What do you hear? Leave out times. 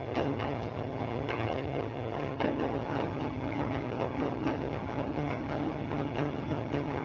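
Bosch front-loading washing machine in its rinse phase.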